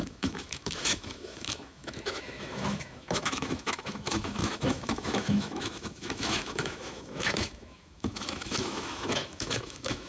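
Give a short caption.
Scissors snipping at clear plastic wrap, giving irregular sharp clicks and snaps with some crinkling of the plastic.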